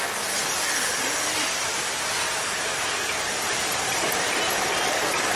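Steam locomotive rolling slowly into the station alongside the platform, a steady rushing noise that grows louder as it draws near and its tender passes close by.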